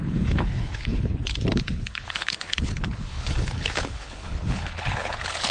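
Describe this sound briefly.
Handling noise as someone climbs into a car with bags: rustling, clicks and knocks.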